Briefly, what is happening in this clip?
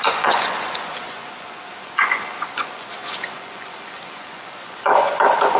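Hand screwdriver clicking and scraping against screw heads and the light's mounting clips as the screws are gently snugged down. The clicks come in short clusters.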